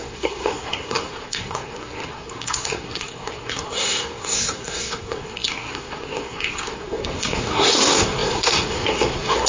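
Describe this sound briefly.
Close-up eating sounds: noodles in spicy meatball soup slurped and chewed, with a metal fork clicking against a bowl.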